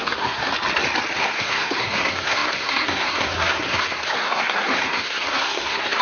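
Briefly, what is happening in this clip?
Water gushing steadily out of a PVC pipe outlet, splashing and spattering as a child's hands break the stream.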